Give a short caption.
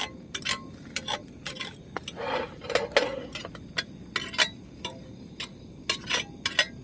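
Metal tongs clinking and scraping against a frying pan on a camping gas stove while food is turned: a string of irregular sharp clicks and clinks.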